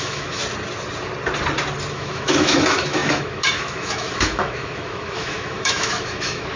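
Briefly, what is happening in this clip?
Metal cooking utensil clinking and scraping against a metal pot as noodles are stirred and tossed, in irregular clinks over a steady low hum.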